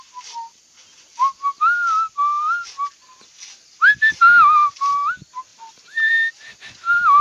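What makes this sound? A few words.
whistling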